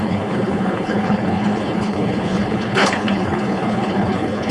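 Kitchen extractor hood fan running with a steady hum and hiss. A sharp metallic clink about three seconds in and another near the end as the deep-fat fryer basket is handled.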